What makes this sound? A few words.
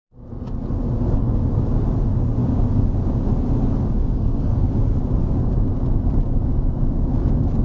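car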